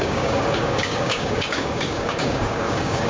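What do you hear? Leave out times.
Metal ladle clanking and scraping against a large steel wok as rice noodles are stir-fried, in irregular bursts of strokes over a steady frying hiss.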